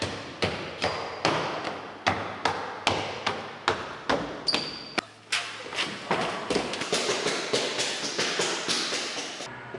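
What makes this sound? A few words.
footsteps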